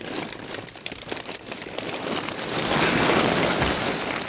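Plastic trash bags stuffed with bags of chips rustling and crinkling as they are pulled and shifted, growing louder about halfway through.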